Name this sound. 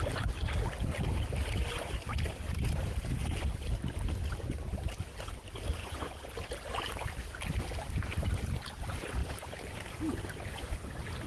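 wind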